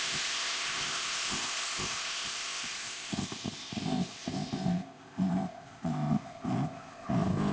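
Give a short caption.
GWR 4200 class 2-8-0 tank engine No. 4270 starting away with its cylinder drain cocks open.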